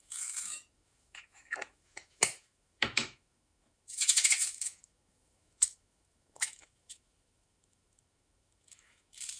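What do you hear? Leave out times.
Small plastic beads shaken and poured from little plastic cups, clattering into a glass dish of glitter in short, irregular rattling bursts, with sharp single clicks in between.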